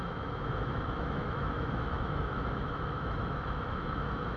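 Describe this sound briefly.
Motorcycle engine running steadily at cruising speed, with wind and road noise over the microphone.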